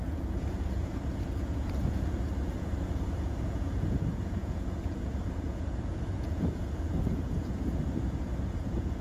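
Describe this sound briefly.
Steady low rumble and hiss of wind buffeting the microphone in a snowstorm.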